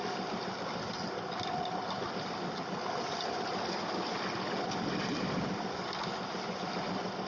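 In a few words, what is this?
boat engine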